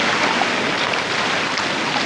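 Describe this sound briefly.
Water slapping and lapping around a small wooden rowboat being rowed, with wind and scattered knocks and splashes from the oars.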